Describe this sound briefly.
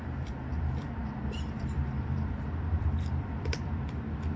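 Close-up eating sounds: wet mouth clicks and lip smacks as chicken and rice eaten by hand are chewed, scattered irregularly over a steady low machine hum.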